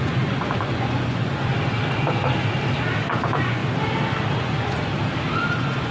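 Wood fire burning in a clay chulha: a steady low rumble with a few sharp crackles, the loudest about three seconds in.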